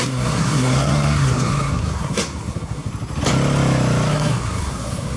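Motorcycle engine running under throttle, easing off for about a second near the middle and then pulling again, with a couple of sharp knocks.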